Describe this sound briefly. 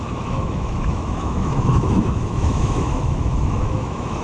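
Surf breaking and washing over the rocks of a jetty, with wind buffeting the microphone.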